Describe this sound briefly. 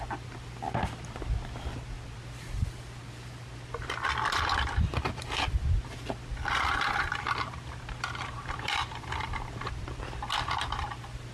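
Plastic Plarail toy train cars being handled and set down on a tatami mat: scattered sharp clicks and knocks, with several short bursts of scraping and rustling.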